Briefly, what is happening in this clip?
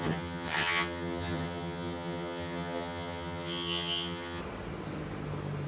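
Light clicks and taps of hands and utensils against glass bowls and a wooden board during hand food preparation.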